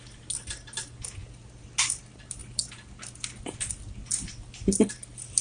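Budgies pecking at and cracking seed and pellets in a halved bell pepper: faint, irregular little clicks and crunches.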